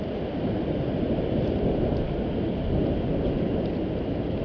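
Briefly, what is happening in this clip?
Wind rushing over the microphone of a camera mounted on a paraglider's wingtip in flight.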